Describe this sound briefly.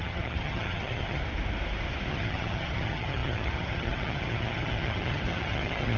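Steady traffic noise at an open-air bus station, with a low rumble throughout.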